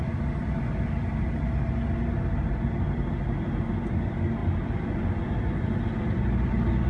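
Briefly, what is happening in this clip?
Engine and road noise heard from inside a car's cabin.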